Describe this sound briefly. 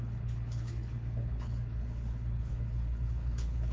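Steady low rumble inside a Kintetsu Hinotori limited express car.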